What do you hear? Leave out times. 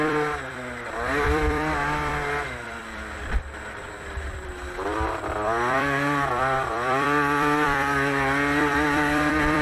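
Motocross bike engine heard from onboard, revving up and dropping off again and again as the throttle opens and closes.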